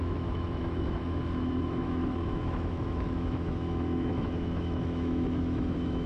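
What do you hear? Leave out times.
Suzuki outboard motor running at a steady high speed, driving a small aluminium tinny, with water rushing past the hull.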